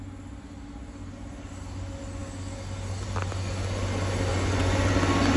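A train approaching, its running noise and a steady low hum growing steadily louder, with a single light click a little past halfway.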